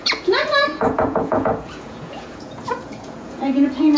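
Pet parrot making short voice-like calls, with a quick run of about five knock-like taps about a second in, over the faint hiss of a hand-held shower spray.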